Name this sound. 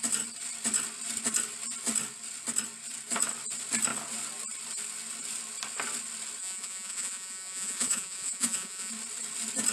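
marble machine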